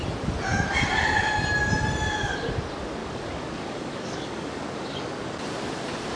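A rooster crows once, a single call of about two seconds starting just under a second in.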